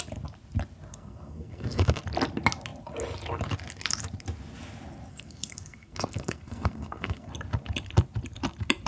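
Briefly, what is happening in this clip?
Close-miked chewing and biting of soft yellow stingray liver: a run of small mouth clicks and smacks.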